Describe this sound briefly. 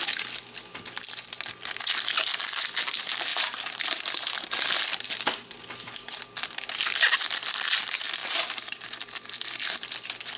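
Foil trading-card pack wrappers crinkling as packs are torn open and handled, an uneven rustle that swells and dips over and over.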